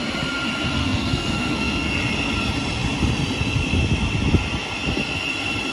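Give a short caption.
Thameslink Class 700 electric multiple unit running slowly past along the platform.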